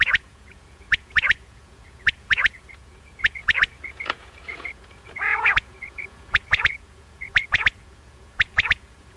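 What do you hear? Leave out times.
Common quail (batair) calling over and over.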